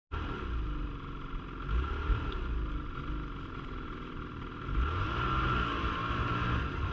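Snowmobile engine running while the sled rides along a snowy trail, with a steady high whine over the engine's rumble; it gets somewhat louder about four and a half seconds in.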